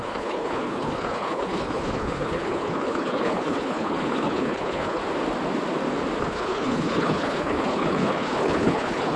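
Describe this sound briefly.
Colorado River water rushing steadily.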